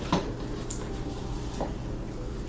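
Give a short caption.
Melted butter sizzling in a hot skillet as a tuna patty is laid in.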